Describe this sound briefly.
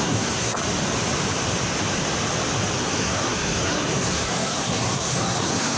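A steady, even rushing noise at a constant level.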